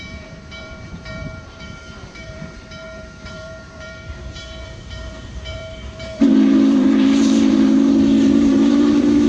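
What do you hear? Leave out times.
Norfolk & Western 611, a 4-8-4 steam locomotive, approaching with a low, uneven rumble. Late on its steam whistle blows.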